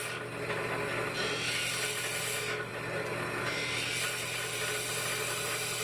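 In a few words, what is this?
boring machine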